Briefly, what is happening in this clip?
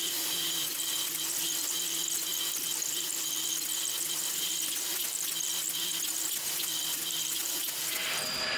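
Bridgeport Torq-Cut 22 CNC machining centre milling with an end mill, a steady whine from the spindle and the cut.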